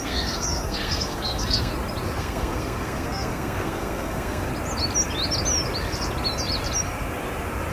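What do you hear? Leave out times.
Small birds singing, a dense run of short high chirps, over a steady low background rumble.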